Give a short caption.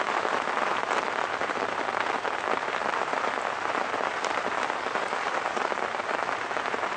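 Small wood campfire crackling quietly, with a dense run of tiny snaps and pops.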